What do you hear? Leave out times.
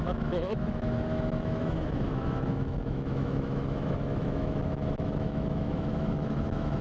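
Benelli 150S single-cylinder four-stroke engine accelerating hard through the gears. Its pitch climbs in each gear and drops at each of several upshifts, over steady wind and road noise.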